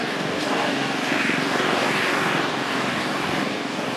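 Steady outdoor background of indistinct voices over a low motor hum, swelling slightly in the middle; no distinct animal call or impact stands out.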